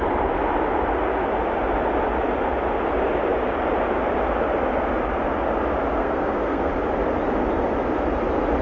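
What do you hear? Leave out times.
Aircraft engines making a steady, even noise with a low rumble underneath.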